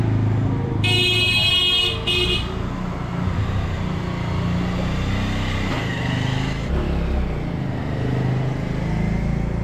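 Motorcycle engines running as several bikes pull away and ride past one after another. About half a second in, a horn honks twice, a long blast then a short one.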